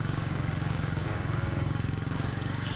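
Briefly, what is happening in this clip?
Motorcycle engine running steadily under way, heard from on the bike itself.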